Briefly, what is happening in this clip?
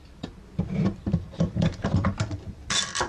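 Irregular clicks, taps and short scrapes of fret wire and a fret-press caul being handled and clamped on a Martin D-28's fingerboard during a refret.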